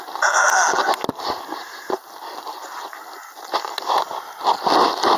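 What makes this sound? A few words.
rustling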